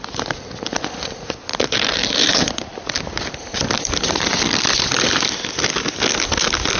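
Plastic ration-pack packaging crinkling and tearing as it is handled and pulled open by hand, in an irregular run of sharp rustles and rips.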